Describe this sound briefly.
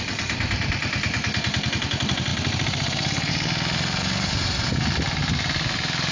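Small vehicle engine idling with a fast, even putter.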